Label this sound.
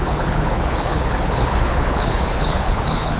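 chirping animal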